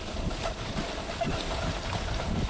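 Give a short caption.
Cross-country skis sliding along a groomed classic track, with a few soft knocks from poles or skis and wind rumbling on the microphone.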